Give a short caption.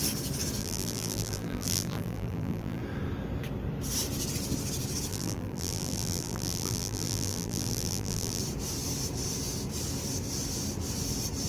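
Servo motors of a 3D-printed quadruped robot dog buzzing as its legs shift through programmed moves. A high, scratchy hiss of rapid ticking cuts in and out in long stretches over a steady low hum.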